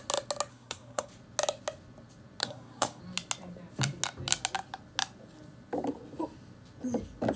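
Ribbed plastic pop tube fidget toy being stretched and squeezed by hand, its ridges snapping out and back in an irregular run of sharp clicks and pops.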